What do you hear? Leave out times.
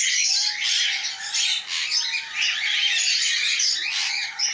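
Many caged birds chirping and squawking at once in a dense, continuous chatter.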